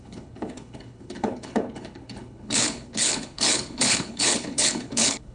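Socket ratchet clicking as it unthreads a fuel tank mounting bolt: a few scattered clicks at first, then about halfway through an even run of ratcheting strokes, roughly two or three a second.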